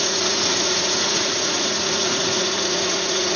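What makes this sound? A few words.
metal lathe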